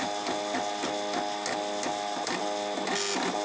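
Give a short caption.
Home-built FDM 3D printer running a print: its stepper motors whine in steady stacked tones as the head and bed move.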